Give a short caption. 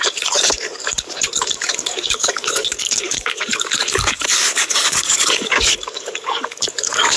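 Close-miked eating of chicken curry: wet chewing, lip smacking and slurping as meat is sucked off the bones, a dense run of quick mouth clicks and squelches.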